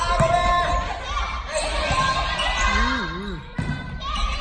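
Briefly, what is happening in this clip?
Volleyball rally: several sharp hits of the ball off hands and forearms and off the wooden floor, with players' shouts and calls ringing through a large gym.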